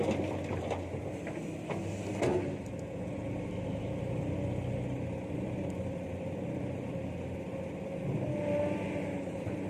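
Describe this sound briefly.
Komatsu PC200 hydraulic excavator's diesel engine running steadily, with several loud clatters of rock and earth.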